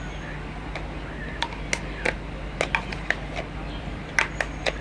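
A metal spoon scraping and tapping against a plastic quark tub and a metal mixing bowl while quark is scooped out: irregular sharp clicks and taps over a steady low hum.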